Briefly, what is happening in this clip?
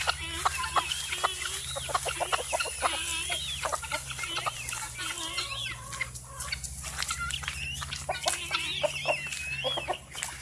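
A flock of chickens clucking and squawking as they run along together, many short wavering calls overlapping.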